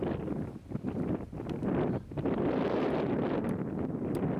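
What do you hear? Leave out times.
Wind buffeting the microphone in irregular gusts.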